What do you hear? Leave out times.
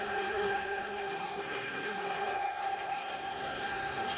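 CNC router spindle running with a steady whine while milling round holes in a white foam slab.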